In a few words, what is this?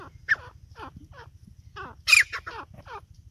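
francolin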